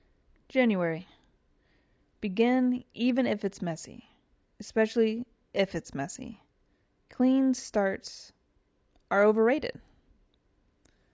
Speech > Solo speech
Calendar Wisdom – Vol. 1
A monthly dose of surreal and soulful wisdom—perfect for daily inspiration, audio reels, or comfort playlists. January “Begin, even if it’s messy. Especially if it’s messy. Clean starts are overrated.” February “Love doesn’t always knock. Sometimes it just leaves weird snacks at your door and hopes you notice.” March “Don’t trust the wind on a Tuesday. It carries rumors and old secrets.” April “It’s okay to bloom late. The moon doesn’t show up ‘til nightfall, and no one complains.” May “Water your weird. Seriously. Whatever makes you strange might just make you brilliant.” June “Sunshine is free, naps are legal, and you are allowed to feel good for no reason at all.” July “You are not behind. Time isn’t a race—it’s a dance. And you’ve got great moves.” August “Sweat is just your body crying happy tears because you’re alive and moving. Hydrate.” September “If you’re lost, ask the trees. They’ve been standing still long enough to notice everything.”
calendarwisdom, voiceaffirmations, Voiceover, weirdadvice